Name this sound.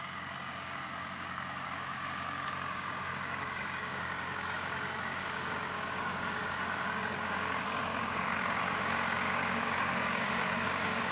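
tractor engine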